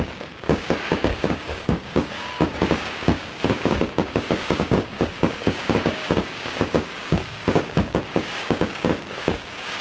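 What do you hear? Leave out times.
A fireworks display.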